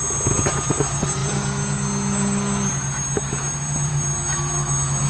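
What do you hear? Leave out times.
Brushless electric motor (Scorpion SII-2208-1100KV) spinning an APC 9x4.7 propeller on a foam RC delta-wing plane, a steady buzzing whine whose pitch rises and falls with the throttle.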